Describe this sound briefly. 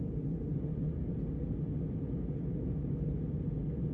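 Steady, deep drone of engine and airflow noise inside a jet airliner's cabin, heard from a window seat during the approach to landing.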